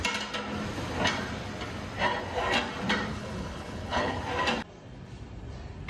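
Metal utensils knocking against large hammered aluminium biryani pots: about seven sharp clanks with a ringing tail, some close together. Under them runs the low steady roar of the gas burners heating the pots. The clanking stops abruptly about five seconds in, with one more knock near the end.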